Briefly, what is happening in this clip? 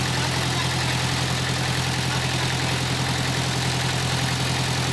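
Open-frame 30 kVA diesel generator set, its Mitsubishi 4D30 inline four-cylinder diesel engine running steadily with a low, even drone.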